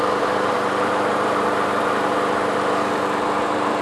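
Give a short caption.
Briggs & Stratton single-cylinder mower engine on a Toro 22-inch push mower, running steadily at an even speed just after catching on the pull-start. This is its first start after winter storage and servicing.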